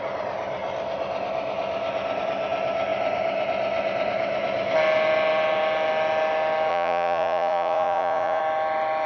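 Loudspeaker sound system of an MTH Premier O-gauge New York Central E8 diesel model (Proto-Sound 3) playing a steady diesel engine drone. About halfway in, a multi-note air-horn chord sounds and holds for about five seconds, stopping near the end.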